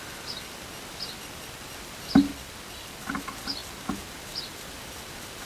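House sparrow pecking at seed on a wooden seat: one sharp tap about two seconds in, then a few softer taps over the next two seconds. Faint high chirps of a bird repeat about once a second.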